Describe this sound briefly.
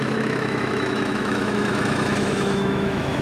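British Railways Class 14 diesel-hydraulic locomotive, with its Paxman Ventura diesel, pulling away with a train.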